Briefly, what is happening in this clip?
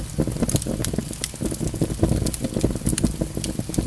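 Wood fire burning in a fireplace: logs crackling with frequent, irregular sharp pops over the steady low sound of the flames.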